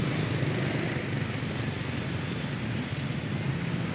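A steady engine-like hum with a low drone and a light haze of outdoor noise over it, unchanging throughout.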